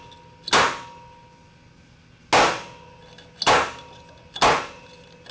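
A steel tube and FJ Cruiser half-shaft assembly slammed down onto a hard surface five times, each strike a loud metal clang followed by a brief ringing tone. The blows drive the shaft's kinetic energy against the Birfield CV joint's inner star to break the retaining snap ring loose so the axle shaft drops free without cutting.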